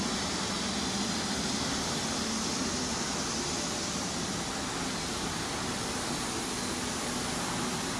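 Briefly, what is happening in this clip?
Proma EVO automatic spray machine running: a steady whir from its extraction fan and machinery.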